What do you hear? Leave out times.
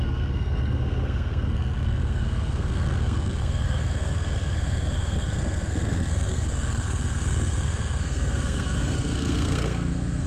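CFMoto 400NK motorcycle's parallel-twin engine running at a steady pitch while ridden along a dirt road, under a constant heavy low rumble.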